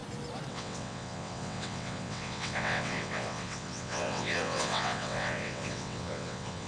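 A leather cricket ball struck once by the bat: a single sharp crack about four and a half seconds in, the loudest sound here. Players shout around the shot, and there are a few faint knocks earlier.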